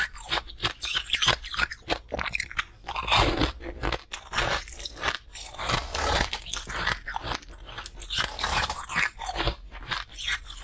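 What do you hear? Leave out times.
Close-miked biting and chewing of frost-coated ice balls: a dense, continuous run of crisp crunches and crackles as the ice breaks between the teeth.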